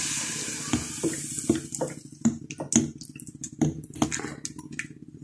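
Cooking oil poured into a metal karahi over sliced raw onions: a steady pouring sound fading out over about the first second, then scattered small ticks and pops.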